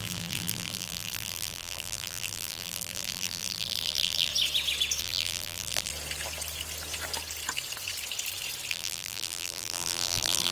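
Water from a garden stream trickling and splashing over stones and pond liner, with brighter splashing spells about four seconds in and again near the end. Low steady tones hum underneath until about eight seconds in.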